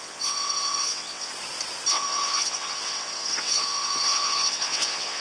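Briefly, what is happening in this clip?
Radio-controlled monster truck's electric motor whining as it is driven slowly along in short stop-start bursts of throttle.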